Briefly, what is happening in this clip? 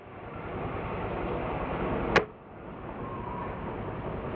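Cleaver chopping goat meat on a wooden log chopping block.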